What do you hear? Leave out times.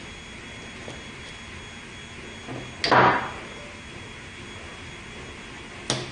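A small wrench used as a hammer taps the back of a metal blade wedged under a 3D print to chip the print off the printer's build plate.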